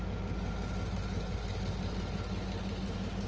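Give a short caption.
Orange Taiwan Railway diesel locomotive running light, its engine running at a steady low speed with an even, low drone as it creeps past.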